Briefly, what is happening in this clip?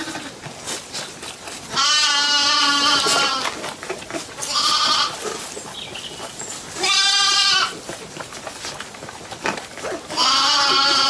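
Zwartbles lambs bleating.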